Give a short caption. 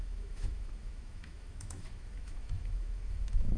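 Keystrokes on a computer keyboard as a terminal command is typed: scattered sharp clicks, a few at a time, with a steady low rumble underneath.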